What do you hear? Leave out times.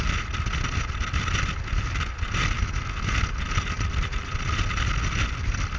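Wind rushing over the microphone of a camera mounted outside a pickup at highway speed, with road and tyre noise underneath.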